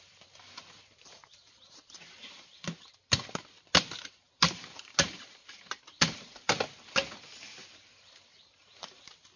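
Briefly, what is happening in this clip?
Machete chopping into bamboo stems: repeated sharp knocks, often in quick runs.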